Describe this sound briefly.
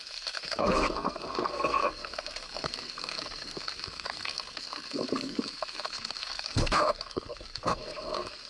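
Underwater sound through an action camera's waterproof housing: a steady watery hiss with a few sharp thuds and irregular knocking and rustling as a speared sea bass struggles on the spear shaft and is handled.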